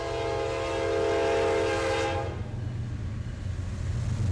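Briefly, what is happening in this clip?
Diesel freight locomotive's air horn sounding the grade-crossing signal, long, long, short, long, as a double-stack container train approaches. After the last blast the locomotives' engine rumble and the wheel noise of the passing cars swell sharply.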